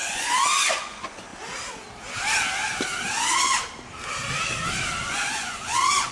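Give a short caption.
FPV quadcopter's brushless motors whining, the pitch rising and falling with the throttle in repeated surges and short drops as the quad is flown through freestyle moves.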